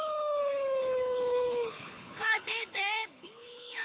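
A child's long, high-pitched playful scream, held for about three seconds and slowly falling in pitch. It is followed by a run of short squeals near the end.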